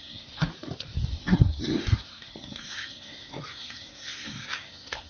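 A horse snorting and snuffling close to the microphone, in short irregular breaths, with scattered clicks and rustles underfoot.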